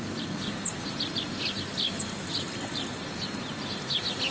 SBG, El Pujol - Tarde
Aves, ranas, el viento y como contrapunto, el sonido contínuo del motor de la bomba de agua en la balsa.